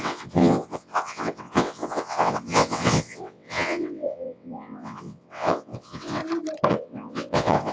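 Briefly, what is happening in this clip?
A sealed trading card box being torn open by hand: irregular ripping and crinkling of its plastic wrap and cardboard.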